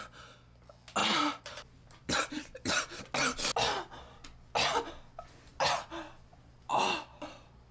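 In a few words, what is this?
cough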